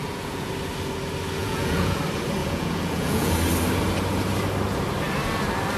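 Honda minivan driving slowly along a street toward the listener: a steady engine and tyre noise that grows gradually louder as it approaches.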